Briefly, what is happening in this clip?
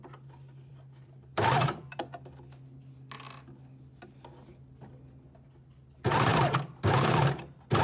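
Cover stitch machine top-stitching an elastic neck binding, running in stop-start bursts.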